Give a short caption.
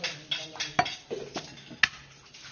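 A heavy meat cleaver chopping goat ribs on a wooden log chopping block: about half a dozen sharp chops, irregularly spaced.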